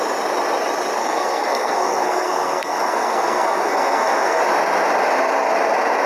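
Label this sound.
truck engine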